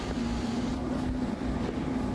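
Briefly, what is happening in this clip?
Subway train running.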